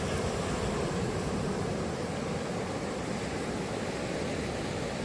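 Ocean surf washing steadily onto a sandy shore, with wind rumbling on the microphone.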